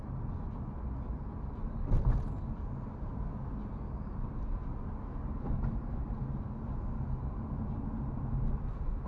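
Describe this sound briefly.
Car driving, heard from inside the cabin: a steady low rumble of road and engine noise, with a few short thumps.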